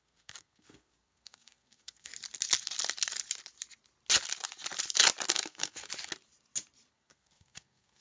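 Foil hockey card pack wrapper being torn open and crinkled by hand, in two noisy bursts about two and four seconds in, the second the louder. Light clicks and taps of cards being handled come before and after.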